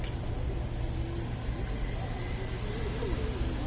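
A Volkswagen sedan driving slowly past at close range: a low, steady rumble of engine and tyres, with faint voices in the background.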